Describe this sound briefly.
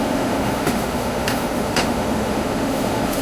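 Kitchen knife knocking and scraping against a wooden cutting board as a horse mackerel is filleted: scattered sharp clicks, a few in quick clusters.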